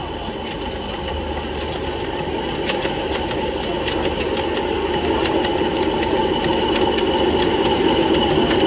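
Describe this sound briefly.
Miniature ride-on passenger train approaching and growing steadily louder.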